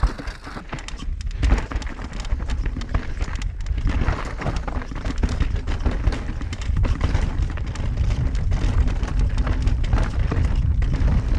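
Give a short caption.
Full-suspension mountain bike descending a rough, rocky dirt trail: tyres crunching over rock and loose gravel and the bike rattling in a dense run of irregular clicks and knocks.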